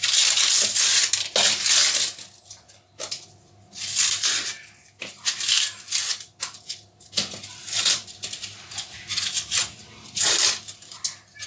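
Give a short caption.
Dry papery onion skin being peeled off with a small kitchen knife: crackling, tearing bursts come and go irregularly, with a few light clicks of the knife.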